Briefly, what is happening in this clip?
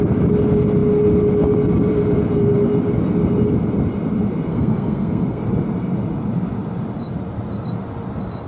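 Rhaetian Railway electric passenger train running uphill, heard from a carriage window: a dense, steady rumble of wheels on rail.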